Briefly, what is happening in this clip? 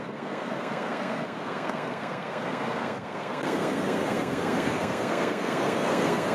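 Ocean surf breaking and washing in, a steady roar of water noise with wind buffeting the microphone. The level jumps up and down abruptly a few times.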